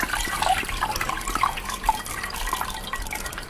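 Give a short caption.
Water running and dripping off a lifted jelly mould into a glass bowl of water, with many small drips and taps.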